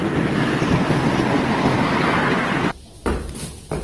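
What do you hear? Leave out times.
Steady ride noise on a busy road: the running engine of a small vehicle, wind on the microphone and passing traffic.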